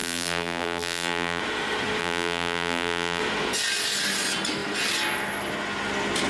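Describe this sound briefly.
Hakki Pilke OH60 firewood processor, run off a Massey Ferguson 1020 tractor, sawing and splitting slab wood into stovewood. The machine runs steadily, with several short, louder bursts as pieces are cut.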